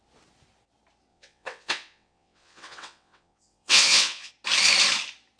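Food processor pulsing three times in short bursts, chopping whole almonds with pork rind crumbs and Parmesan into a coarse breading. A couple of sharp clicks and a brief rattle come before the first pulse.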